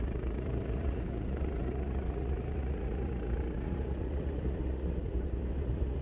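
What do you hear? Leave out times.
Go-kart engine running at speed, heard onboard, its pitch rising and falling as the kart brakes and accelerates through corners and straights, over a dense, steady rush of noise.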